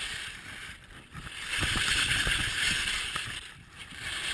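Skis sliding and carving over packed snow, a steady scraping hiss that swells louder about two seconds in and dips near the end, over a low rumble.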